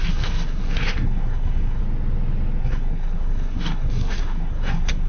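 Scania S500 truck's diesel engine running with a steady low rumble, heard from inside the cab, with a few short clicks or swishes over it.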